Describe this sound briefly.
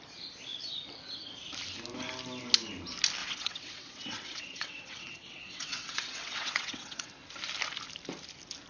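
Bare hands squishing and kneading raw chicken pieces with sliced onions, oil and spice paste in a steel plate: irregular wet squelching and crackling with a few sharp clicks.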